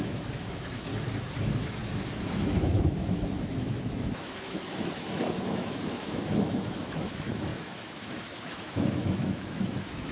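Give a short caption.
Thunderstorm: steady rain falling, with low rumbles of thunder that swell and fade several times.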